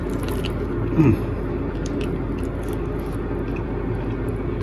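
A person chewing a mouthful of smoked salmon, with small wet mouth clicks and a short falling hum about a second in.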